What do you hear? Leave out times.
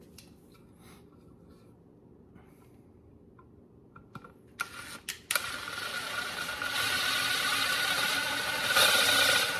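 Cordless drill boring into a pine 2x4 with a spade bit.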